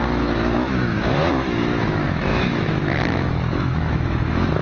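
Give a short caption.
Dirt bike engine ridden hard round a motocross track, revving up and falling back over and over with the throttle and gear changes.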